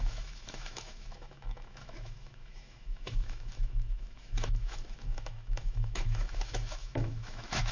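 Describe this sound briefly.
Plastic shrink-wrap crinkling and tearing in repeated bursts as it is stripped off a box of hockey cards, with the cardboard box and foil packs handled in between.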